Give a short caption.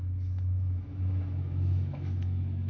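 Handling of plastic building-toy pieces on a table.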